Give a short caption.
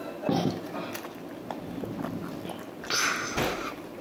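A child chewing instant noodles close to the microphone, with scattered small mouth and utensil clicks.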